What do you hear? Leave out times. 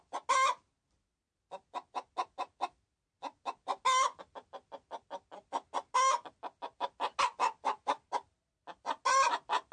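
Hen's egg-laying cackle.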